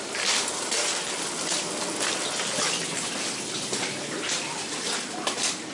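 Water dripping and splashing in a flooded underpass beneath a low railway bridge, with irregular sharp drips or splashes over a steady wash of background noise, echoing under the bridge.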